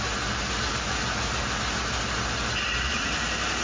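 Ford SVT Lightning's supercharged 5.4-litre V8 running and blipped by hand at the throttle linkage; the revs rise about three seconds in, and a high whine comes in with them.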